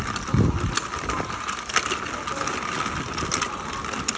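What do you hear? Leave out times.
Folding carry wagon's wheels rolling over an asphalt path, a steady rattling rumble with scattered clicks and a few low bumps.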